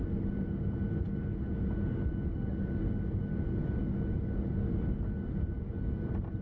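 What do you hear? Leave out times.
Airliner jet engines running at low taxi power, heard inside the cabin: a steady rumble with a few held humming tones.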